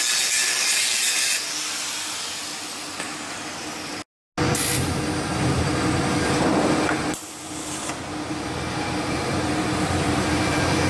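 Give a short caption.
Steady hiss and hum during TIG welding on pipe.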